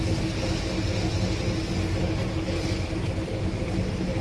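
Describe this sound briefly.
Boat engine running steadily, a constant droning hum over a rushing noise.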